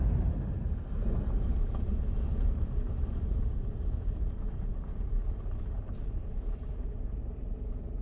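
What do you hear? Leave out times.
Four-wheel drive vehicle driving through a river crossing: engine and rushing water noise building steadily.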